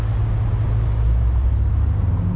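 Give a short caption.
Steady low rumble of a car cruising at parkway speed: tyre and engine noise heard from inside the cabin. Other traffic swells past a couple of times.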